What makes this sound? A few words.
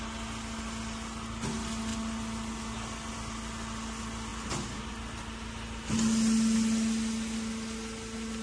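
baler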